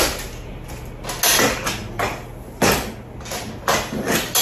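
Several separate knocks and clicks as a portable whiteboard easel's tripod legs and board frame are handled and fitted together during assembly.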